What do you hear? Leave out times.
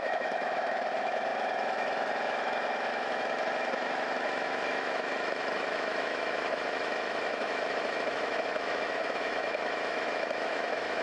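Engine of a moving vehicle running steadily at cruising speed, a continuous drone with slight rises and falls in pitch.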